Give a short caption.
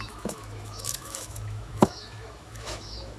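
Fingers peeling papery garlic skins.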